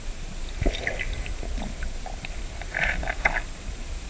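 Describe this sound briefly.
Muffled underwater sound picked up by a submerged camera in a freshwater pool.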